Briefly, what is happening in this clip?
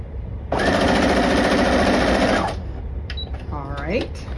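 Domestic electric sewing machine stitching in two bursts.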